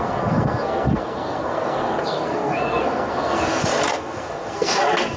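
Handling noise at the rifle bench: a few dull knocks, then a sharp click about four seconds in and a brief rustling scrape near the end, the loudest moment.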